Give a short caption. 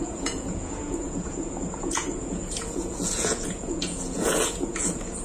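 Close-up mouth sounds of a person biting and chewing yellow watermelon: irregular wet crunches and smacks.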